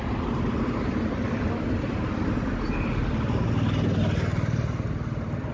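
Road traffic passing with engines running: a small flatbed truck, then a small delivery motorcycle whose engine passes close and is loudest about three and a half seconds in.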